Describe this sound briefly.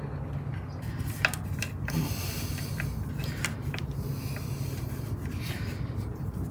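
Hands handling a rubber breather hose and its small fitting: light rubbing and small clicks over a steady low hum.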